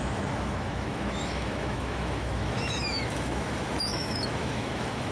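Birds chirping in short, high, falling calls: a few about three seconds in, a couple about four seconds in and a quick cluster near the end, over a steady background hiss.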